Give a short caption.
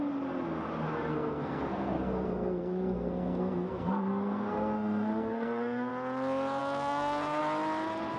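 Porsche 911 SC rally car's air-cooled flat-six engine revving hard. Its note climbs and falls again and again.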